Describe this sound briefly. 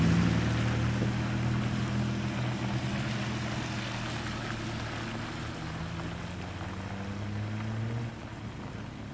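BMW saloons pulling away along a wet road.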